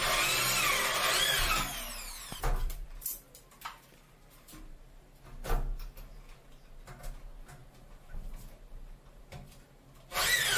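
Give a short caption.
Electric drill running in several bursts, its motor whine rising and falling in pitch as the trigger is squeezed and eased, drilling into an aluminium door frame. Light clicks and knocks of handling fall between the runs.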